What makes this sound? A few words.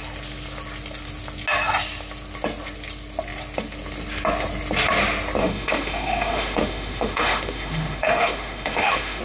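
spoon and plate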